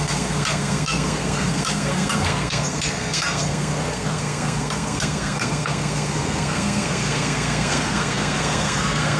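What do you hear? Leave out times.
Oyster omelette frying on a flat griddle, with a metal spatula tapping and scraping against the griddle in irregular sharp clicks over a steady low hum.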